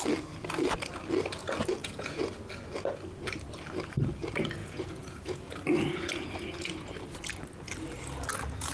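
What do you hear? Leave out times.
Eating sounds of several people at a table: chewing and biting roast chicken and sel roti.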